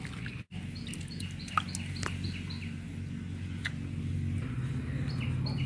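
A bird calling with short, falling chirps repeated about twice a second, growing stronger near the end, over a steady low hum.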